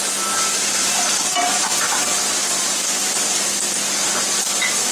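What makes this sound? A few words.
frying pan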